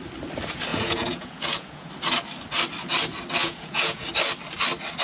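Handsaw cutting through a log: a few uneven strokes at first, then a steady rhythm of about two and a half strokes a second.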